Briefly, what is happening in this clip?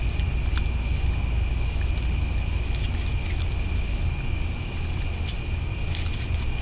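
Raccoons feeding from a dish: scattered small clicks and crunches of chewing and rummaging in the food. Under them run a steady low rumble and a continuous high-pitched tone.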